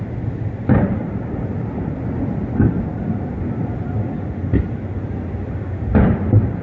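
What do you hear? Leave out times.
Fireworks going off at uneven intervals, about a dozen sharp bangs of varying strength over a steady low rumble.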